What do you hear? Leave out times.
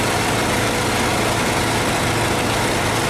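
Crop sprayer's engine idling steadily, an even hum that does not change, keeping the tank's agitation running while dry atrazine is mixed in.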